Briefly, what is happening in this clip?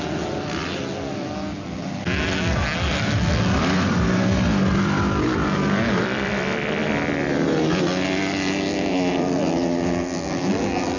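Several motocross dirt bike engines racing on a dirt track, their pitch rising and falling as the riders rev and shift.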